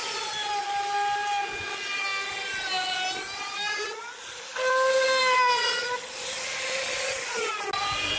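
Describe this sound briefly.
A wooden mallet knocks on a pine cabinet door frame in a series of sharp taps.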